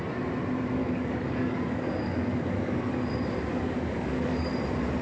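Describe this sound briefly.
Madrid Metro train arriving along an underground platform.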